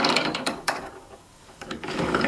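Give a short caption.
Metal lathe running while a hand-held tap threads the spinning workpiece.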